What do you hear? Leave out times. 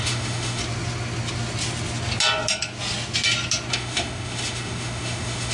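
Scattered metal clinks and knocks as a puller and its long forcing bolt are fitted to the hub of a squirrel cage blower wheel, over a steady low hum.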